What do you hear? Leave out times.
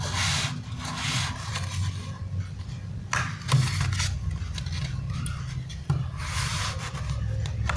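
Paper being folded and creased by hand against a wooden tabletop: irregular rubbing and rustling strokes with a few sharp taps, over a low steady hum.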